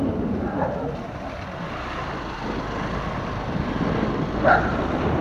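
Steady rushing wind and road noise from a ride along a lane, with a brief high ringing chirp in three quick pulses right at the start.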